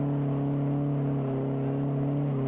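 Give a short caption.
Car engine held at steady high revs while its wheels spin in a burnout.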